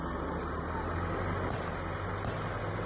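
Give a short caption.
Motor vehicle engine running steadily.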